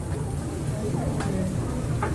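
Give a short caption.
Korean pancakes (jeon) frying in oil on a flat griddle, a steady loud sizzle, with a few short sharp clicks.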